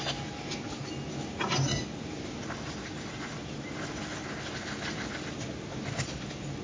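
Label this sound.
paint muller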